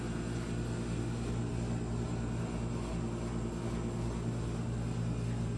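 A machine running steadily nearby: an even, low hum with several steady tones over it, unchanging throughout.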